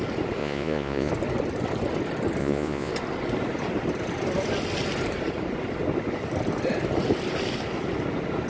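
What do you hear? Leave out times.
Steady wind buffeting the microphone over the running of a sport-fishing boat and the sea around it, an even, unbroken noise with no distinct events.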